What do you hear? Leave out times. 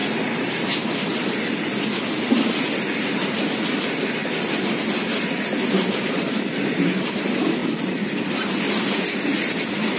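A long rake of BCNA covered freight wagons rolling steadily past close by: a continuous rumble of steel wheels on rail, with occasional sharper clacks as the wheels cross rail joints.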